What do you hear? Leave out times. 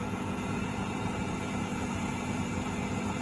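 Myford ML-7 lathe running steadily under power feed, its motor and gearing giving an even hum with a few steady tones, while a tool steel cutter takes a fine skimming cut along a mild steel shaft.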